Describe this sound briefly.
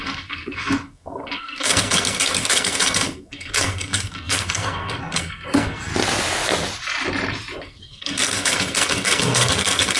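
Jack industrial sewing machine stitching in stop-start runs.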